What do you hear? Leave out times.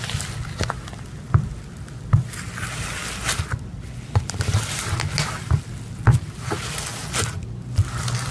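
Hands squeezing and pressing crunchy foam-bead slime.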